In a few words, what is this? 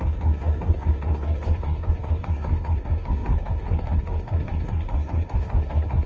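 boat engine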